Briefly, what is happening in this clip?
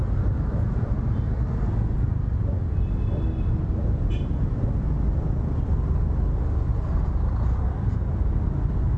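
Riding a Honda automatic scooter slowly through congested city traffic, heard from a helmet-mounted action camera: a steady, loud low rumble of engine and road noise. Other vehicles give several short horn toots.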